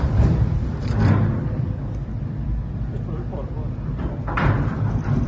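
Excavator engine running with a steady low rumble inside the tunnel as it knocks down the rock and earth wall between the two tunnel bores, with rubble falling.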